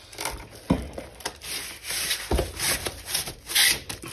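Soft rustling of packaging and a couple of dull knocks on a tabletop as a diamond painting kit is handled and packed back into its box; the rustling is loudest near the end.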